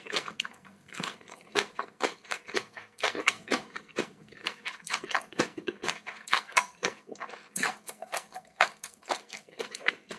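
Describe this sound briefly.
Close-miked chewing of spicy bibimbap, with dense crunching and wet mouth clicks throughout.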